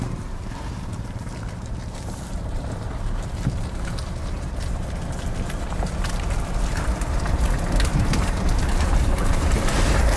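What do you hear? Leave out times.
Car tyre wrapped in rat glue traps rolling slowly on asphalt, with continuous crackling and ripping as the glue sticks to the road and peels away, a sound described as really weird and awful.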